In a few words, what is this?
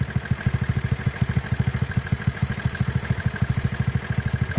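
car engine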